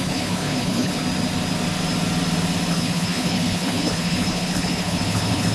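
A steady low hum with a faint, thin high whine above it.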